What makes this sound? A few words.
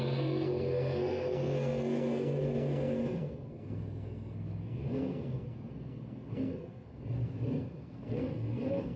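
monster truck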